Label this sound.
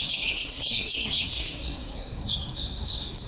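bird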